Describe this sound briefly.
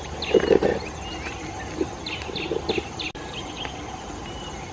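Outdoor ambience of birds chirping over a steady high insect drone.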